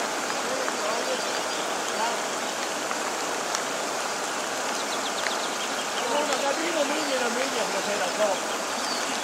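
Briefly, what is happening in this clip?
River water rushing steadily.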